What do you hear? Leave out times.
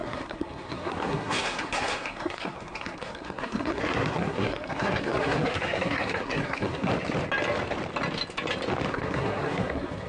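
Royal Oak hardwood lump charcoal poured from the bag into a metal chimney starter, the chunks clattering against the steel and each other in a continuous run of clicks and cracks.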